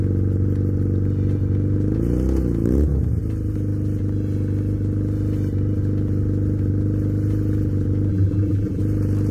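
Chinese 250cc ATV engine idling steadily, with two short throttle blips: the pitch rises and falls about two seconds in and again near the end.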